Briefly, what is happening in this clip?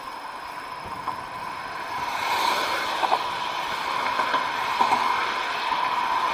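Road and wind noise from riding a bicycle across a bridge with car traffic passing alongside, with a thin steady whine throughout.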